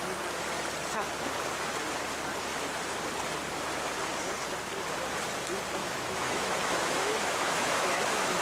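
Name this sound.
water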